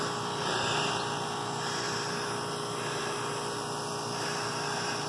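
A steady, even hum with faint background noise. No distinct events stand out.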